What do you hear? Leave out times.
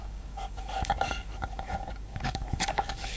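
Wooden box of small alphabet stamps handled close to the microphone: light taps, clicks and scratches of fingers and fingernails on the wood as it is turned.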